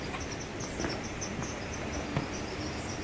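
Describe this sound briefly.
Outdoor woodland ambience: continuous high, flickering chirping over a steady hiss, with a low rumble and a few light clicks from camera handling.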